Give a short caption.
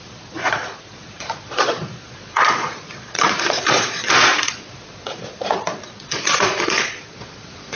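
Cardboard box and clear plastic blister tray being handled: irregular clicks, crinkles and light knocks as the tray holding three plastic bottles is taken out and set down on a table.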